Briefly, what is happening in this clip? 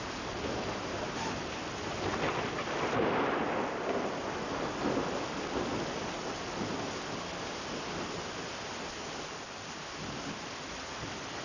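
Heavy thunderstorm rain pouring down steadily.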